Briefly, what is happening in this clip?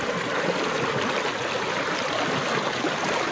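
A shallow, rocky stream running fast over stones and around a fallen log.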